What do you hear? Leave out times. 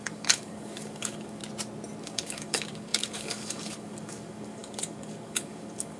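Thin clear plastic bag crinkling and rustling as a small keychain is handled and pulled out of it, with scattered sharp clicks and ticks throughout.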